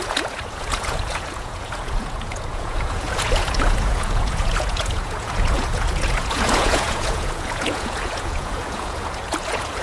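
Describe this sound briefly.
Shallow water sloshing and splashing in irregular surges as hands scoop and grab small fish inside a fine mesh net.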